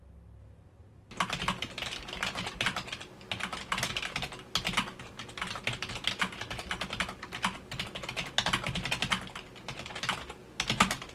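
Fast, continuous typing on a computer keyboard, a quick run of key clicks, ending with one louder knock near the end.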